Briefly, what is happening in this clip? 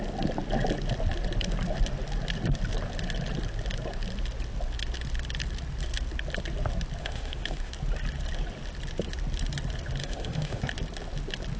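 Underwater sound through a submerged camera.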